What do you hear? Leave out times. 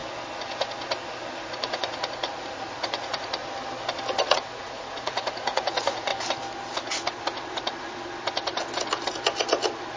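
An animal scratching and digging inside a bedroom wall.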